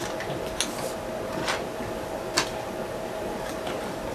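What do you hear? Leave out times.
A few scattered light ticks and crinkles as a plastic film dressing and an ultrasound probe are handled, over a faint steady hum.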